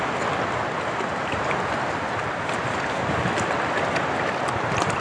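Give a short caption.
Shallow seawater lapping and washing steadily.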